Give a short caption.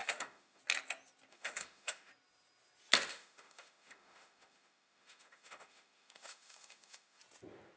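Screwdriver backing a screw out of a graphics card's metal expansion-slot bracket in a PC case: a quick run of small metal clicks and scrapes.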